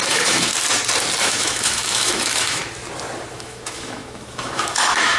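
Hands handling small parts: rustling with many small clicks for about three seconds, then quieter, with a few sharper clicks near the end.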